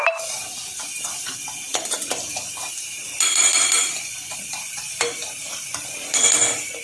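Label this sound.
stirring pan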